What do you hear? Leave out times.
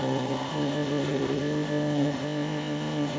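Small rotary engine running steadily at constant speed, a loud even-pitched drone.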